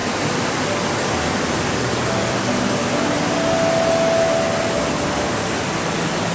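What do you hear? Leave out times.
Steady rush of falling water from a waterfall and its rocky cascade: an even, unbroken hiss.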